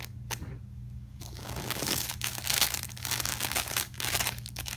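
Plastic crinkling and rustling as skeins of yarn are handled in a plastic storage tub. It starts about a second in and keeps up as dense crackling; a few soft clicks come before it.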